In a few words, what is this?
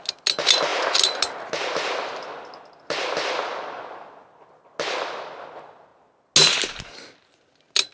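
rifle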